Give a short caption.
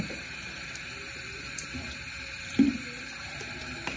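Bathroom sink tap running steadily, with a few short clicks and knocks scattered through it.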